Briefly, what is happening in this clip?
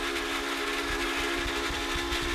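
Steam locomotive whistle of Union Pacific 844 sounding a chord of several tones in three long blasts.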